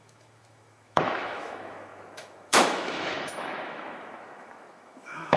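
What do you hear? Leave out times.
Three rifle shots.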